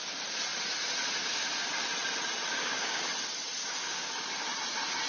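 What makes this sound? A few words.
plasma cutter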